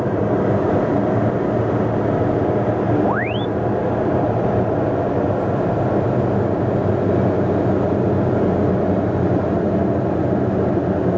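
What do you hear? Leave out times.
Single Pratt & Whitney PT6A turboprop engine and propeller of a Pilatus PC-12 droning steadily, heard inside the cockpit on final approach.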